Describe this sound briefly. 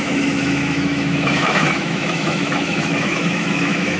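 LiuGong 922E hydraulic excavator's diesel engine running under working load as the machine digs and moves soil, its note swelling and easing a little with the digging. A few short knocks sound from time to time.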